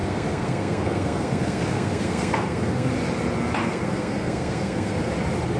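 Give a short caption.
Cotton seed dryer plant machinery running with a steady, loud mechanical rumble, broken by a few sharp metallic clinks.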